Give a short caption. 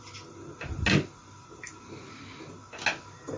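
Hands spreading shredded kunafa pastry evenly over a thin aluminium baking tray, with a few light knocks and crinkles from the tray.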